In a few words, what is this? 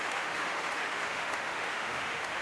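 applause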